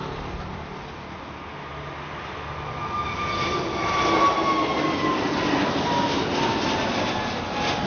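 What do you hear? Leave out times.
Airbus A320neo-family twin-jet airliner's engines at takeoff thrust: a swelling jet rumble.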